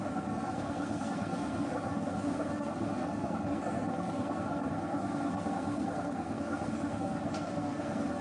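Steady drone of a car ferry's engines under way, with wind noise from the unshielded camera microphone.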